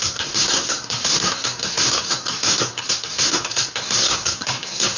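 Plastic toy gymnastics game clicking and ratcheting in a quick, even series of several clicks a second as its button is worked to swing the gymnast figure on its bar.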